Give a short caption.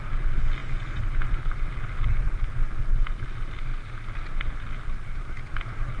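Mountain bike rolling fast over a gravel track.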